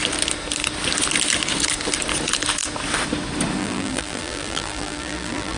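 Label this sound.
footsteps on leaves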